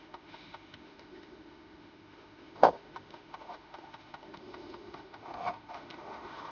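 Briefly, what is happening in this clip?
Foxes and badgers feeding on the ground.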